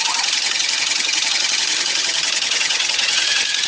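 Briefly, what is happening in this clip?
LEGO motor-driven pneumatic compressor running, its pump pistons clattering at a fast, even rate as it pumps air into the tank.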